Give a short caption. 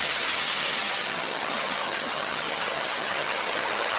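Waterfall splashing into a rock pool.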